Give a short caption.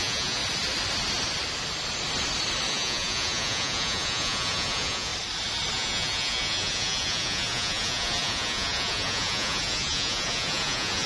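Angle grinder with a thin cut-off disc slicing through steel square tube.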